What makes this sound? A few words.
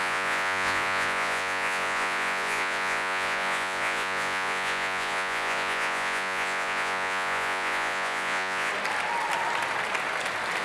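applause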